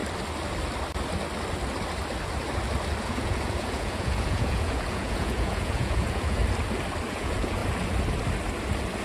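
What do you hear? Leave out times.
Small waterfall and shallow stream rushing steadily over rocks.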